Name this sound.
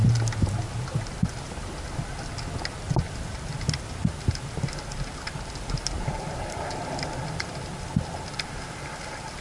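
underwater ambience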